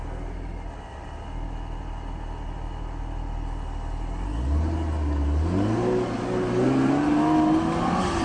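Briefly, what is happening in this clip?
Modified Jeep Wrangler's engine labouring at low revs while crawling through a deep mud rut.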